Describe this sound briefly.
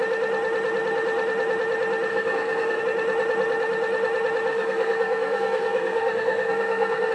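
Homemade coil-driven flywheel pulse motor running: a steady hum at one pitch with overtones, fluttering quickly and evenly.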